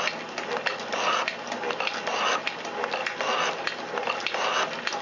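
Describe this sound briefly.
Metal shaper running.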